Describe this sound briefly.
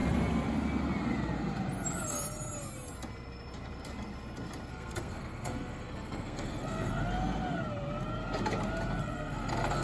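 Autocar WX refuse truck working an automated side-loader arm: the diesel engine revs up and down to drive the hydraulics, giving a whine that rises and falls, with metal clanks from the arm and cart.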